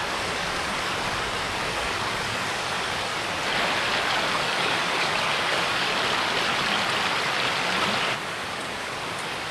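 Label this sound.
stream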